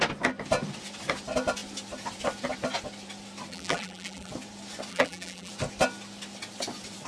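Knife chopping daikon radish into chunks on a round wooden chopping block: irregular sharp knocks of the blade striking the block.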